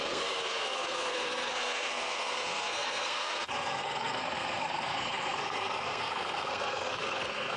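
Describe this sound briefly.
Highly modified 1984 Honda 250R engine, a liquid-cooled two-stroke single, running continuously in an ATC 70 three-wheeler.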